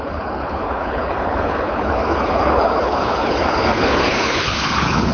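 L-39 Albatros jet's single turbofan engine running at high power as the jet rolls down the runway, growing louder as it closes in and passes, with a high thin whine that fades out about three-quarters of the way through.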